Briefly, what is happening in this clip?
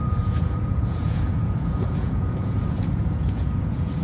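Crickets trilling steadily in a high, even tone over a low steady rumble, with faint light steps through grass.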